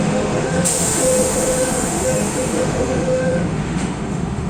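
MTR M-Train electric metro train pulling out of an underground platform: a steady rumble with a steady electric motor whine that stops about three and a half seconds in, and a high hiss from about a second in.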